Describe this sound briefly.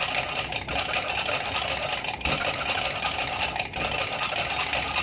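A hand-cranked valve lapping tool turns a Tecumseh HSK70 valve against its seat, giving a steady scratchy grinding of valve on seat through lapping compound, mixed with the whir of the tool's gearing.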